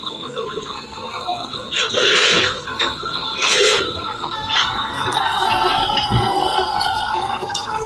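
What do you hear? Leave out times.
Chicken pieces deep-frying in hot oil in a large wok, the oil sizzling steadily, with about three louder surges of sizzle.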